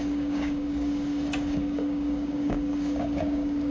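Cardboard packaging of a card-game bundle box being handled: a few scattered light taps and scrapes as the box is opened and set down. Underneath, a steady electrical hum.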